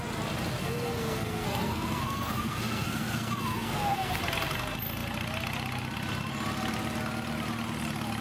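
An emergency-vehicle siren wailing, gliding slowly up and down in pitch about every two seconds, over the steady low running of motorcycle engines moving at a crawl in a parade.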